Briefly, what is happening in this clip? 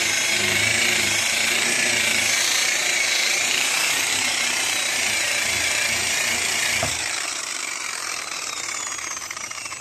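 Electric sander running with its pad pressed against the oxidized fiberglass gelcoat of a sailboat hull, its motor pitch wavering as the pressure changes.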